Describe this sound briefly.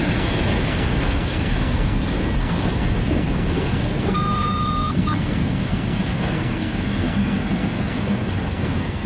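Freight cars of a slow-moving CSX freight train rolling past close by: a steady rumble of steel wheels on rail.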